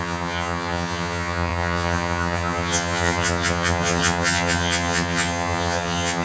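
Bullmastiff puppies' claws clicking and tapping on concrete as they walk about, a quick run of sharp clicks starting about two and a half seconds in, several a second, over a steady low hum.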